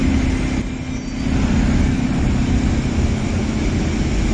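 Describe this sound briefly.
Aston Martin DB11 engine running as the car moves in slow city traffic.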